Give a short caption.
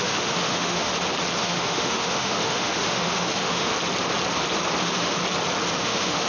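Steady rain falling on surfaces, an even continuous patter, with a faint steady low tone underneath.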